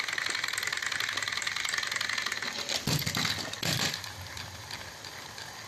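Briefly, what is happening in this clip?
Small battery motors of toy train engines running on plastic track, a steady buzzing whir with rapid gear ticking, after a few sharp clicks.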